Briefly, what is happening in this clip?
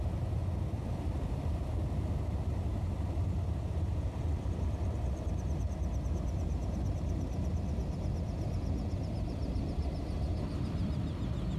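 De Havilland Otter float plane's engine and propeller running steadily, heard from inside the cabin as a loud, continuous low drone.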